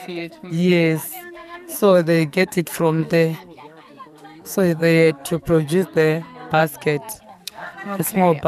together with Donor Ncube, we talk to Notani Munkuli, an experienced weaver from Bunsiwa. Zubo Trust had sent her and five women from other wards for further training to Lupane Women Centre; now she's passing on her skills; Notani knows a lot about the practice of weaving in this area; what can she tell us about the history of the craft....?
26 October 2018, ~13:00